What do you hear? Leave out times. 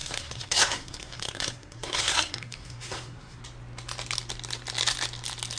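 Foil wrappers of Panini Select trading-card packs crinkling and tearing as the packs are ripped open by hand, in repeated irregular bursts.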